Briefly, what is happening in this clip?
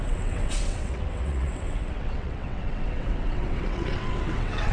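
Low, steady rumble of large vehicles running.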